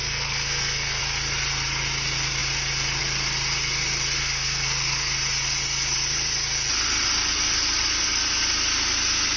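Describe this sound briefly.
Homemade band sawmill running on its small engine, the band blade sawing lengthwise through a Paulownia log in one continuous pass.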